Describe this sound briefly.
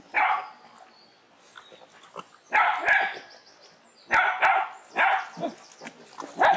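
Dog barking in short, repeated barks, about a dozen in clusters of two or three.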